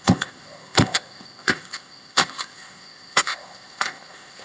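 A steel spade (vanga) chopped straight down into the soil again and again, seven sharp strikes about two-thirds of a second apart, cutting along the marked outline of a footing hole.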